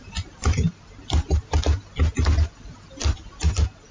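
Computer keyboard being typed on, an irregular run of short key clicks with brief pauses between words.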